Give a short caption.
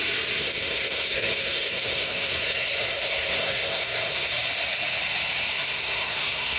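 Tap water running from a kitchen faucet into a plastic bottle, with a hollow tone that rises steadily in pitch as the bottle fills.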